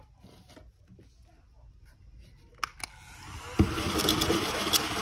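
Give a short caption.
Light handling clicks.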